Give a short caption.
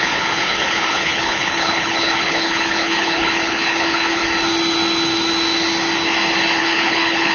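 Electric hot air gun running steadily, blowing on a PVC pipe to heat it: an even rush of blown air with a constant hum and a faint high whine.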